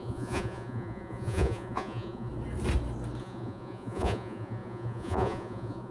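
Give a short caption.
Kitchen knife striking a cutting board while dicing ham: about seven separate chops at an uneven pace.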